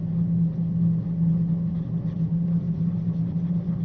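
A steady low hum with no speech over it, the constant background noise of the recording.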